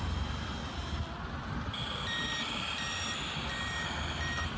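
Sound module of an RC model Linde H40D forklift giving its reversing beep as it backs away with a lifted pallet, starting about halfway through with about four evenly spaced beeps over a low motor hum.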